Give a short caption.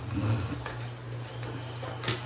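Tarot cards being handled and shuffled in the hands.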